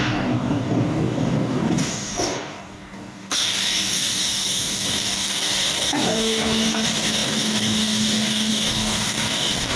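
Automatic-feeding CNC oscillating-knife foam cutting machine running as its suction-cup gantry drags a foam sheet onto the table. A steady hiss starts suddenly about three and a half seconds in, a sharp click comes near the middle, and a low steady hum follows.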